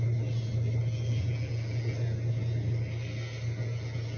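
Handheld electric pet nail grinder running with a steady hum, its rotary head grinding down a French bulldog's claws.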